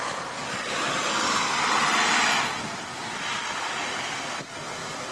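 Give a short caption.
Road traffic passing.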